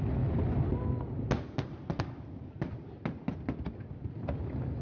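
Aerial fireworks shells bursting: a quick string of sharp bangs, clustered from about a second and a half to four seconds in, over a steady low rumble.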